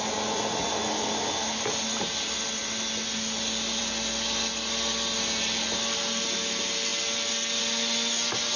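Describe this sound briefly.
Corded handheld rotary tool with a sanding drum running steadily, grinding down the plastic of a small LED bulb to make it fit: a steady motor whine with a hiss, its pitch shifting slightly as the drum is pressed on and eased off.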